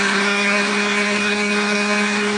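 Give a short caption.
Hamilton Beach Big Mouth juice extractor's motor running steadily with a whine while juicing apples and lemons.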